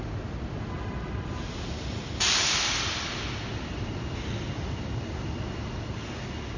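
R68A New York City subway train rumbling at the platform, with a sudden loud burst of air hiss from its brakes about two seconds in that fades over about a second.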